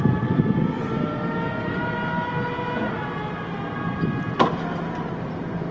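Tug's diesel engine running, with a whine that rises slowly in pitch over the first three seconds. A single sharp knock about four and a half seconds in.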